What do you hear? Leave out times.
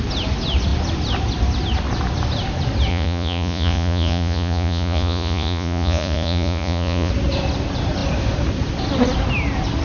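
Outdoor ambience.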